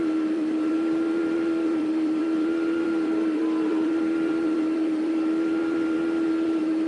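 A steady machine hum with hiss: one low pitch held evenly, with a fainter high whine above it.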